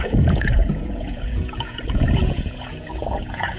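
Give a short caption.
Pool water heard underwater: muffled sloshing and bubbling from a child swimming, rising and falling in uneven surges.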